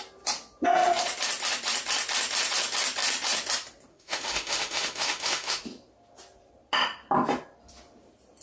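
Hand-held metal flour sifter clicking rapidly and evenly as it is worked to sift flour, in two runs separated by a short pause. Near the end there are two short knocks.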